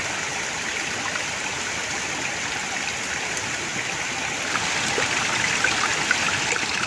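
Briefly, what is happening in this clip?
Thin trickle of water running down rock and splashing, a steady faint patter of many small drips and splashes.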